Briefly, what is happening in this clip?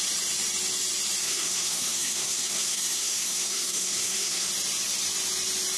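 CO2 laser cutting machine running while it cuts plywood: a steady hiss from its air assist and fume extraction.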